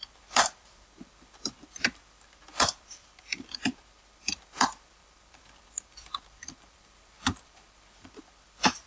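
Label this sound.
computer keyboard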